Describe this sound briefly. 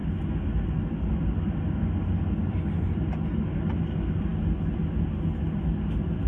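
Steady cabin noise of a Boeing 737-800 taxiing, heard over the wing: its CFM56-7B turbofans at low thrust give a low, even hum under a broad rush.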